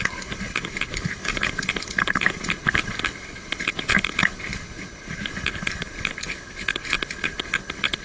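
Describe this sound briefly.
A trotting horse's hooves on a gravel road and the rattle of the light sulky it pulls, heard from on board the cart: a steady run of quick, even clicks and clatter.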